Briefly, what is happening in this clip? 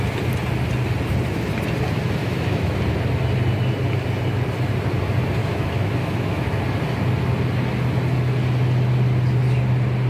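Steady mechanical hum and rumble of a running escalator and the metro station's machinery, with a low drone that drops out briefly a couple of times.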